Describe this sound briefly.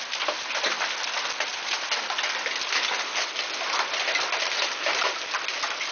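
Hailstones of large-marble to golf-ball size pelting the ground and lawn in a heavy hail storm: a dense, steady hiss thick with sharp clicks and knocks.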